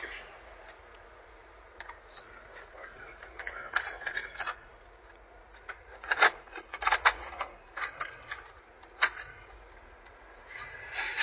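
Metal-cased car stereo head unit being pushed and fitted into its dash slot: a run of irregular clicks, knocks and rattles, the sharpest in the middle of it.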